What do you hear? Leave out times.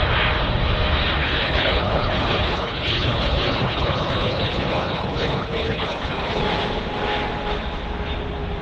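Jet airliner landing, its engines running with a steady low rumble.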